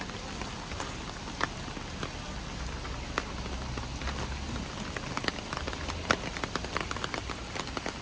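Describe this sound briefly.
Steady rain falling, with frequent sharp taps of individual drops.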